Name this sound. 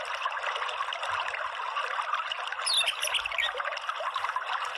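thrush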